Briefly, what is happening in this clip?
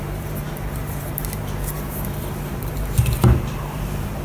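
Phone accessories and packaging handled by hand at a table.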